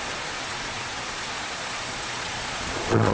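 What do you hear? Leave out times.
Steady heavy rain.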